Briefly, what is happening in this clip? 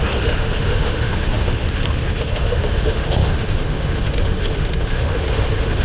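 Water trickling and flowing steadily.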